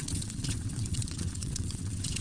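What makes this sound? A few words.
crackling noise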